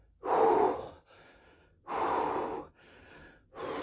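Heavy, labored breathing of a man doing push-ups: three loud breaths about a second and a half apart, each followed by a quieter one, from the strain of a fast two-minute push-up test.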